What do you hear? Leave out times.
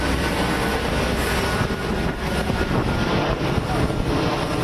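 Steady airport apron noise beside a parked airliner.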